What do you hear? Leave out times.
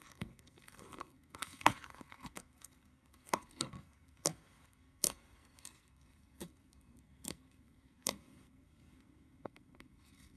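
Fingers squishing and poking a bubbly slime in a plastic tub.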